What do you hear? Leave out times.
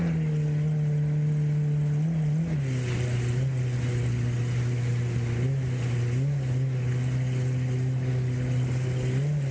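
Mercury outboard jet motor running at low throttle, easing the boat up a shallow rapid.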